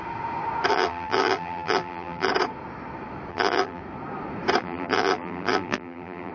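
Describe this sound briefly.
SLR camera shutter clicking over and over, singly and in quick bursts, over the whine and rumble of the Super Guppy Turbine's four Allison turboprop engines as it lands. The low rumble swells before touchdown and the turbine whine sinks slightly in pitch after it.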